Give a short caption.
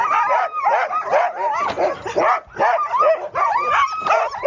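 Many sled dogs barking, yipping and whining over one another in a dense, unbroken chorus of short rising-and-falling calls.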